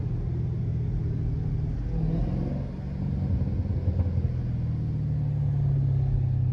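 Dodge Challenger Scat Pack Shaker's 392 Hemi V8 rumbling at low speed in traffic, heard from inside the cabin. The low engine note dips briefly about two and a half seconds in and swells again near the end.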